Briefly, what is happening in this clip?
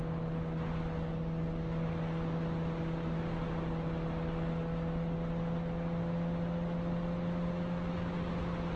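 Sport bike engine running steadily at cruising speed.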